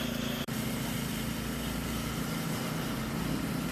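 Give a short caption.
A small engine running steadily at an even speed.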